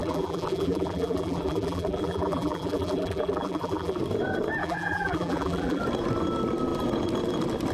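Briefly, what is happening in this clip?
Hand-turned stone quern grinding dried corn kernels: a steady, loud grinding rumble of stone turning on stone.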